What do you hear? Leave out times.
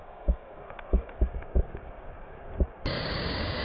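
Rushing mountain stream water.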